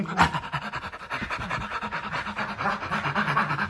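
A man imitating a dog with rapid, steady panting, many quick breaths in a row.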